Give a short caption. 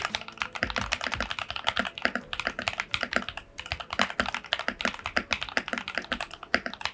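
Typing on a CM64 custom mechanical keyboard with KTT Wine Red linear switches, lubed with Krytox 205G0, in a plastic case.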